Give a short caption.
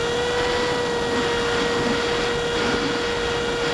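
AXN Floater Jet's electric motor and pusher propeller, heard from a camera on board the plane.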